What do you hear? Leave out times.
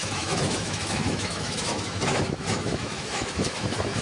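Motor vehicle engine and road noise heard from inside the cab while driving over a rough gravel road, a steady low rumble broken by frequent irregular knocks and rattles.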